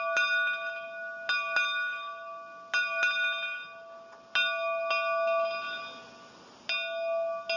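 Bell of a Shay geared steam locomotive, rung by hand. It is struck about eleven times at uneven intervals, mostly in pairs, and each strike rings out with a clear, steady tone that fades before the next.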